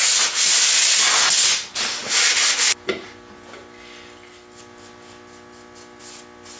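Sandpaper, 150-grit, rubbed by hand over a wooden chest back board in quick back-and-forth strokes for about three seconds, then stopping suddenly. A faint steady hum remains after the sanding stops.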